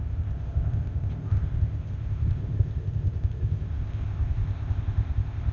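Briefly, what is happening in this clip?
Side-by-side off-road vehicle engine running, heard from the seat as a steady, pulsing low drone while the machine drives along a dirt trail.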